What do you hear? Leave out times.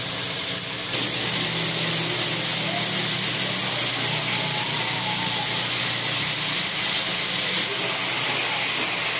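Shredded chicken and vegetables (cabbage, carrots, green beans) sizzling as they are sautéed in a wok: a steady frying hiss.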